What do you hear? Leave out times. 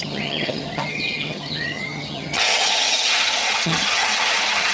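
Molcajete-ground chile salsa hitting a very hot cazuela of lard.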